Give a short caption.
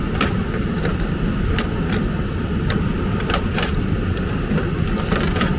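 Metallic clinks and rattles of hands working on copper refrigerant lines and the thermal expansion valve fittings.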